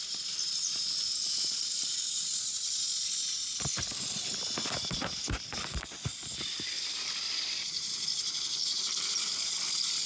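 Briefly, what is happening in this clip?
Battery-powered toy saddle tank engine built on a motorized talking Percy.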